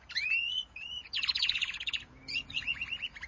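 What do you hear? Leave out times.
Domestic canaries singing.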